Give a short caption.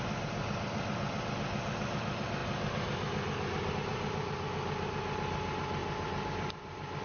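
International Harvester 886 tractor's six-cylinder diesel engine running steadily as the tractor is driven.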